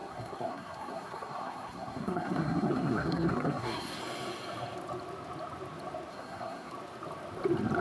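Underwater recording of scuba divers' exhaled bubbles. Two louder surges of bubbling, about one and a half seconds in and again near the end, sit over a steady watery wash, with a short hiss between them.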